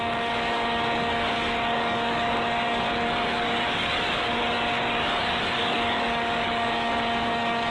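Electric motor and propeller of a ParkZone F-27B Stryker RC flying wing in flight, heard from a camera taped to the plane: a steady whine at constant pitch over loud wind rush.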